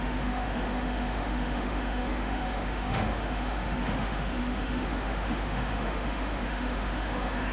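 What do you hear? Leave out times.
Fenghua DS-60 fog cannon running: the steady rush of its fan and water mist over a machinery hum.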